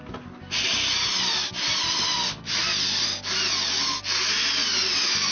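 Power drill driving wood screws into an oak fence, running in five short bursts with brief stops between. Its motor whine drops in pitch under load as each screw goes in, the last and longest burst near the end being the loudest.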